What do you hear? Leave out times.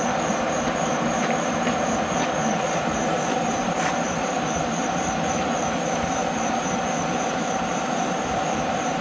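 Insects chirping in a steady, rapidly pulsing high trill, over a steady even tone.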